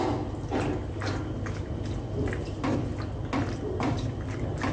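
Spatula stirring and folding penne through a thick creamy sauce in a nonstick frying pan: short wet squishing strokes, irregular, about one every half second to second.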